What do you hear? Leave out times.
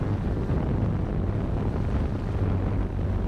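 Multirotor drone's electric motors and propellers running steadily, heard from its on-board camera: a constant loud hum with a noisy whirr over it.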